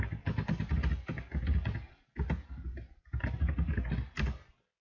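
Fast typing on a computer keyboard, key clicks in three quick runs with short pauses between, stopping near the end.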